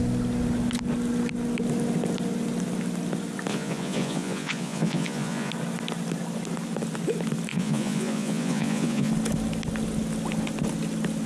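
Rain falling, with individual raindrops ticking sharply and irregularly close by, several a second. A steady low hum runs underneath.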